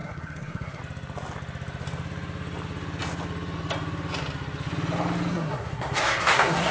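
Coolster 125cc ATV's single-cylinder engine running at low revs, picking up a little about four and a half seconds in as the quad pulls away. Near the end a burst of harsh, crunching noise rises over the engine.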